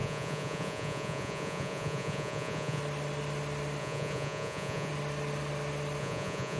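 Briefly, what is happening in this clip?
Honda Pilot's 3.5-litre VTEC V6 idling with the A/C compressor engaged, a steady hum with a few constant tones. The compressor has kicked on because refrigerant is being added to the low-pressure side.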